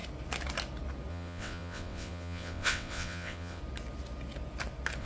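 A deck of tarot cards being gathered and shuffled by hand, giving scattered crisp clicks and flicks of card stock at an irregular pace. The sharpest click comes about two and a half seconds in.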